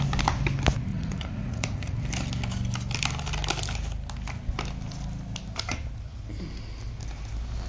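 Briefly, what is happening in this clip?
Plastic packaging crinkling and rustling as it is handled, with scattered light clicks and taps.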